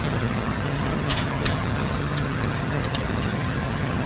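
A few light metallic clicks and clinks from a spark plug socket and extension being worked into the engine bay, over a steady low hum.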